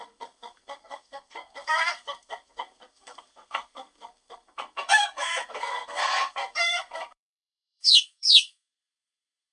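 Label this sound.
chicken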